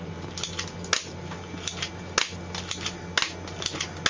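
Spring-powered plastic Colt 1911-style airsoft pistol being cocked and fired repeatedly, giving about ten sharp plastic clicks and snaps at an uneven pace.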